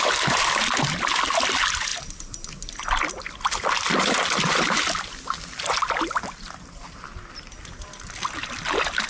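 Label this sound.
fish splashing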